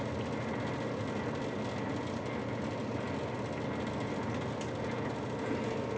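A fan running with a steady, even hum.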